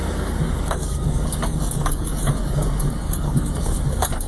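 Vehicle engine and tyres rumbling steadily, heard from inside the cab while driving slowly over a rough, rocky dirt trail, with scattered knocks and rattles from the jolting ride.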